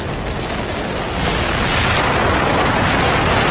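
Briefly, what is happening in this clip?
Strong wind buffeting the microphone in a moving car's slipstream.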